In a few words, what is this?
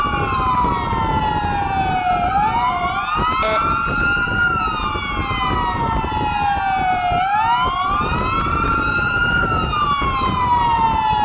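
police siren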